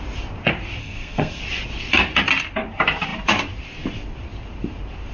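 Irregular sharp clicks and knocks of hard objects, a quick cluster of them about two to three and a half seconds in, over a low steady background hum.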